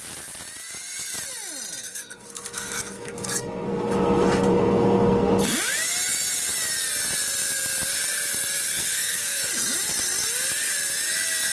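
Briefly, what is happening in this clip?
A crack cleaner's spinning wire-brush wheel scouring out a crack in concrete, with a gritty scratching and a motor whose pitch rises and falls as the load changes.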